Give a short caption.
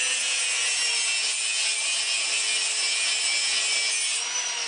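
Angle grinder with a cutting disc running and cutting into a steel ring on a stub axle held in a vise.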